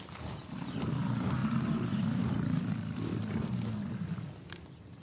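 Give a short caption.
American bison bull bellowing.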